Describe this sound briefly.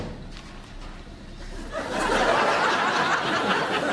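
Studio audience laughing in two long waves.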